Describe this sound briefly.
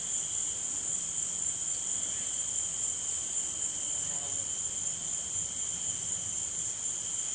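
A steady insect chorus: an unbroken high-pitched drone with a fainter, lower-pitched band beneath it.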